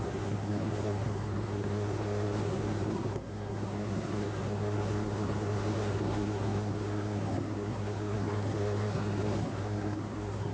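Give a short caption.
Wooden river boat's noisy engine running at a steady drone as the boat cruises, with wind noise on the microphone.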